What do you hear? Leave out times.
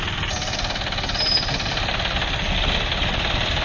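John Deere 5050E tractor's three-cylinder diesel engine running steadily.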